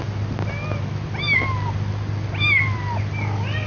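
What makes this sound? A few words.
kitten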